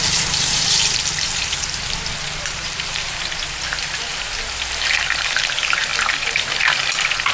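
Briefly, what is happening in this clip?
Besan sev frying in hot oil in a large iron kadhai, a dense sizzle with many small crackles.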